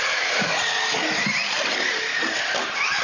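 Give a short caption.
Several radio-controlled UTV trucks racing, their electric motors whining and rising and falling in pitch as they speed up and slow down. Tyres scrub on concrete, with scattered short knocks.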